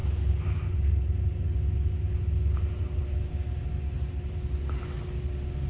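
A steady low rumble with a faint, even hum underneath: air-conditioning and ventilation noise in a small room.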